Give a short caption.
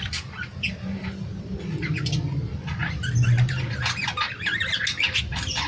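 Budgerigars chattering.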